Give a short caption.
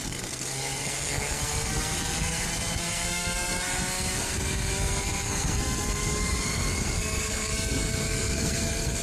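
Two-stroke racing kart engine idling.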